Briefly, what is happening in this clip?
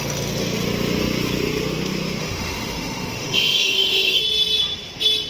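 Street traffic: a motor vehicle runs past.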